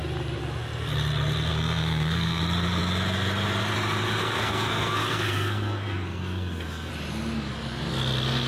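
Engine of a modified off-road 4x4 pickup driving over dirt, its revs climbing, easing off around the middle and rising again near the end.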